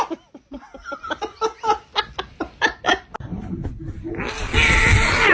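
A cat's wavering meow, then a run of short bursts of laughter, then a rough cat cry that falls in pitch.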